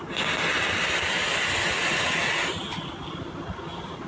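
A vaping device with a dripping atomizer drawn on: a steady hiss of air pulled through the fired coil for about two and a half seconds, then a much fainter breathy hiss as the vapor is exhaled.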